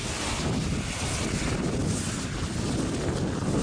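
Wind buffeting the microphone: a steady low rumble with a hiss that swells and fades a few times.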